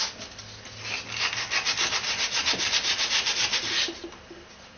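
Rapid, rhythmic hand rubbing on the metal needle-bar area of a PMZ-1A sewing machine, like emery paper worked back and forth at about eight strokes a second. It starts about a second in and stops a little before the end.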